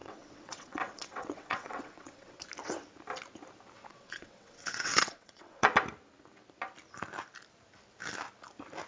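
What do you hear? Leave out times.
Close-miked mouth sounds of eating rice and fish curry: steady wet chewing with frequent crisp crunches from bites of a whole raw onion, and a few louder bites near the two-thirds mark.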